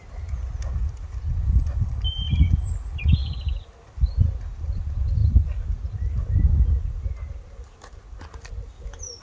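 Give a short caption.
Gusts of wind rumbling on the microphone.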